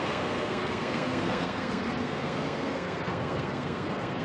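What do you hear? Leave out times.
Gravel sliding and pouring out of a tipper truck's raised bed, a steady rushing noise over the running diesel engine and hydraulics of a CAT 329E excavator, with faint whining tones.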